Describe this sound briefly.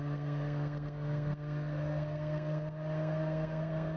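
Nissan Skyline GT-R R33 V-Spec's twin-turbo straight-six running at steady revs under way.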